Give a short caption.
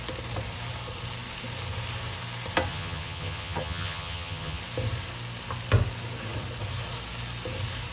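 Chicken wings, onions and peppers sizzling in a wok.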